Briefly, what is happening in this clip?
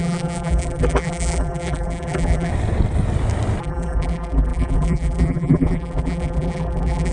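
1976 Corvette's 350 cubic-inch small-block V8 idling steadily, with a few short clicks.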